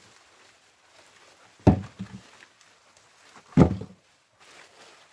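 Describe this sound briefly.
Cucumbers being picked and dropped into a plastic bucket.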